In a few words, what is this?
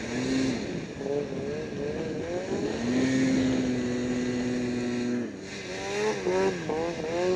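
snowmobile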